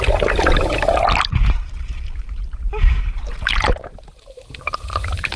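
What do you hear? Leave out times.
Underwater sound picked up by a submerged camera during a dive: water moving around the microphone, with scattered sharp clicks and knocks.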